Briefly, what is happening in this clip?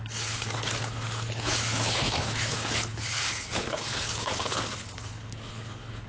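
Trash being trampled and shifted inside a steel dumpster: cardboard and plastic bags crunching and rustling, and pallet wood knocking and cracking in irregular bursts over a steady low hum.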